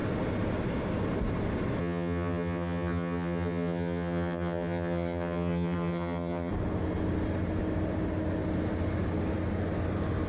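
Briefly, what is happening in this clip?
Diesel engine of a truck-mounted crane running steadily with a low, even hum.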